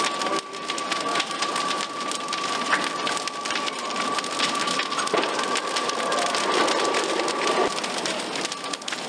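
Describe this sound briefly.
Large structure fire burning through a wood-framed apartment building: a dense, steady crackling and popping of burning timber.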